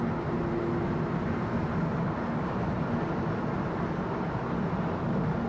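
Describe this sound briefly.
Porsche 911 driving, heard from inside the cabin. It opens quieter with brief revs rising and falling in pitch.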